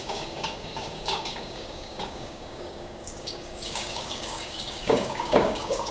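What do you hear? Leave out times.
Water running and splashing at a kitchen sink, with irregular clinks and knocks of dishes and utensils being handled.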